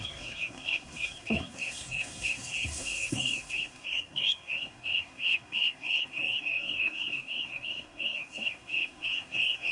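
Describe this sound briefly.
A brood of Rouen ducklings peeping: a fast, unbroken chorus of high-pitched peeps.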